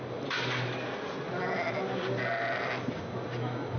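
Sheep bleating a couple of times in the show pens, after one sharp knock about half a second in, over a steady low hum of the hall.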